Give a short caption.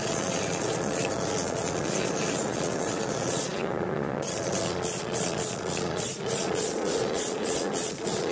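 Steady hissing, rasping noise with a low hum from the drive system working a robot arm's artificial muscles.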